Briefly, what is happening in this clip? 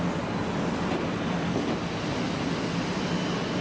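Abukuma Express 8100 series electric train pulling into the platform, its wheels and running gear rumbling steadily as the cars pass.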